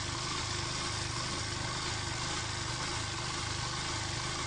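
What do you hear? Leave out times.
Motorcycle engine idling low with an uneven, pulsing beat while its idle speed is being adjusted at the carburettor; the bike has a running problem and is overheating.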